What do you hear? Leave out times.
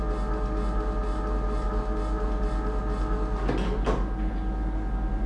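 Phacoemulsification machine sounding its aspiration tones as the irrigation/aspiration handpiece suctions viscoelastic from behind the implanted lens.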